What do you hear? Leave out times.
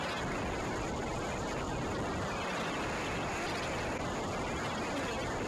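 Steady, loud wind rushing over the microphone of a camera riding on an amusement-ride capsule as it swings through the air.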